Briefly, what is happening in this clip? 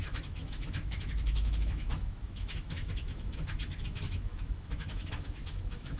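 Handling noise: fingers rubbing, scratching and clicking against a plastic phone battery case as it is turned in the hand, in quick irregular clusters over a low rumble.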